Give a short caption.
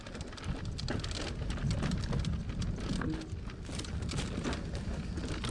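Mountain bike rolling downhill over rock and gravel: tyres crunching and rattling over stones, with a dense patter of small clicks and clatters from the bike. Wind rumbles on the microphone.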